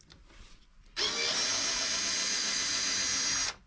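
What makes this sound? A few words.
cordless drill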